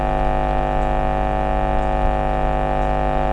Sound effects > Objects / House appliances
Fridge electrical sound
appliance, electrical